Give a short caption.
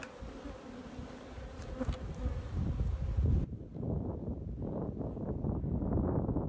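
Honeybees buzzing around an open hive in a steady hum, with low rumbles on the microphone now and then.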